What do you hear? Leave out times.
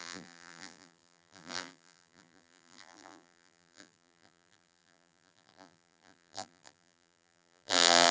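Light knocks and scraping as a corded jigsaw is set on plywood.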